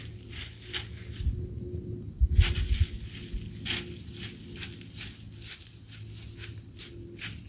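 White-tailed deer walking through dry fallen leaves, each step an irregular crisp crunch, about one or two a second. A brief low rumble about two and a half seconds in is the loudest moment.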